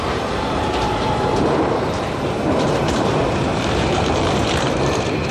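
Train running: a steady, loud wash of rail and carriage noise.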